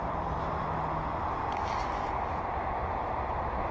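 Steady hum of distant road traffic.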